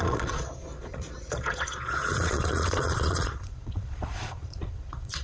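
Sipping and slurping hot tea from a cup cut from a plastic bottle. The longest slurp comes about one and a half seconds in, with shorter sips near the end.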